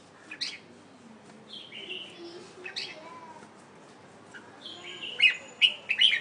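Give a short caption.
Red-whiskered bulbul singing.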